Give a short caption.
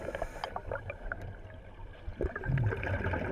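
Muffled underwater sound recorded beneath the surface.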